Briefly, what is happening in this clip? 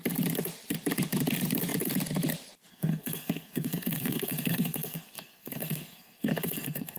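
Computer keyboard being typed on in quick runs of keystrokes, with short pauses between words.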